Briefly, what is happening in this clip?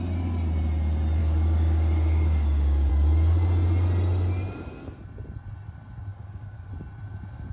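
LiuGong motor grader's diesel engine working under load close by, its note rising and falling as it pushes earth.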